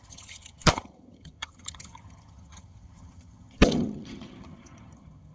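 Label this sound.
handgun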